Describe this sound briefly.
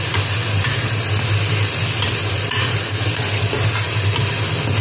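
Garlic paste frying in oil in a stainless steel wok: a steady sizzle with repeated scraping of a metal spoon against the pan as it is stirred, over a constant low hum.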